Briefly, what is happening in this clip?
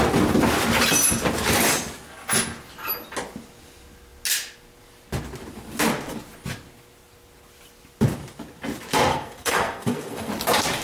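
Cardboard box being opened and handled.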